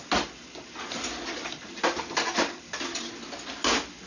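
Kitchen utensils clattering while a utensil drawer is rummaged for a silicone spatula, with a sharp knock just after the start and a louder one near the end.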